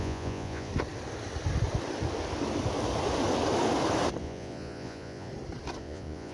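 Ocean surf surging and washing through a rocky gully, with wind buffeting the microphone. The rush of water swells for about five seconds, then cuts off suddenly, leaving a quieter low wind rumble.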